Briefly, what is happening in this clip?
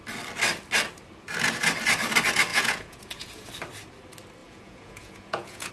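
Frost and ice being scraped off a freezer's frozen-over shelf with a hand tool: two short rasping scrapes.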